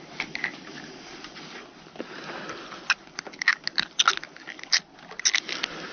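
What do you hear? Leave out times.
Sharp little clicks and crackles of handling as a freshly caught chub is held and the hook is worked out of its mouth.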